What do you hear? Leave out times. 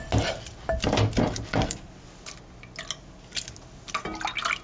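Water sloshing and dripping as a gloved hand squeezes soaked malt in a rice-cooker pot of water, the malt-squeezing step of making sikhye.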